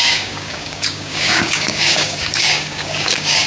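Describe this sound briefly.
Eating rice and curry by hand.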